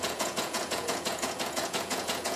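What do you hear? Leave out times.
CNY E900 computerized embroidery machine stitching a design, its needle running at a fast, even clatter while the hoop steps the fabric.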